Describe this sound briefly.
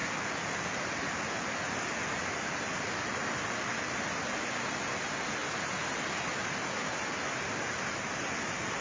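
A large waterfall pouring down a rock face onto rocks and into a pool: a steady, unbroken rushing of falling water.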